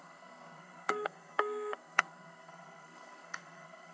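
Telephone line tone right after the call ends and is hung up: two short beeps about a third of a second apart, followed by a sharp click, over a faint steady line hum.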